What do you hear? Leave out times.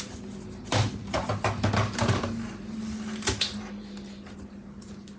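Plastic clicks and taps as the trackpad module is pressed into an Asus X453M laptop's plastic palmrest.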